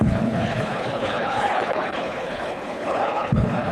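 Two steel-tip darts thud into a bristle dartboard about three seconds apart, over the low murmur of a large crowd.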